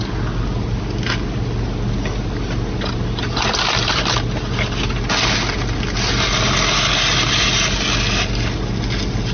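A person chewing a mouthful of burger, with faint mouth clicks, then a paper napkin rustling as it wipes the mouth about five and a half seconds in, over a steady low hum inside a car.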